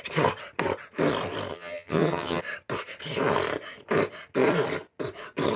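A boy beatboxing: a string of loud, breathy mouth bursts and vocal noises, each under a second long, with short gaps between.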